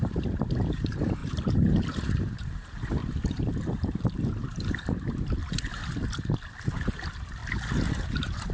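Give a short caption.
Wind rumbling on the microphone over a steady wash of water, with scattered small clicks throughout.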